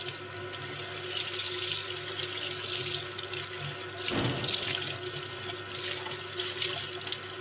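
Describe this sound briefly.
Water gushing from a hose and splashing onto a concrete floor as hands are rinsed under it. A steady hum from the electric water pump motor that feeds the hose runs underneath.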